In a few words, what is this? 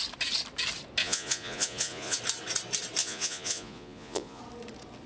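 sieve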